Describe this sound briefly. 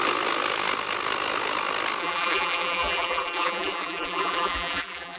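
Milling machine's fly cutter cutting across a metal plate held in a vise.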